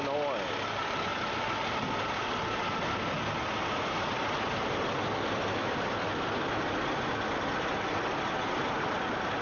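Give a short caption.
Parked semi trucks' diesel engines idling, a steady continuous drone.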